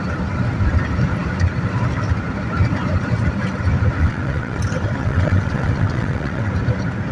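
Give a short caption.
Steady road and engine noise inside a moving car's cabin, a continuous low rumble without change.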